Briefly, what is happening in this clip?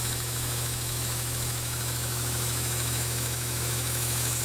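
Grizzly belt grinder running steadily, its motor humming under an even hiss, while a steel broadhead is ground against its worn-out 220-grit belt to raise a burr on the edge.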